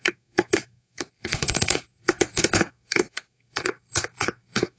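Computer keyboard keystrokes as a password is typed: uneven clicking key presses, with a quick run of strokes about one and a half seconds in.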